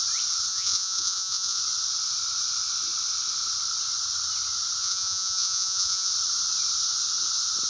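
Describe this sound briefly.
Chorus of Brood X 17-year periodical cicadas (Magicicada).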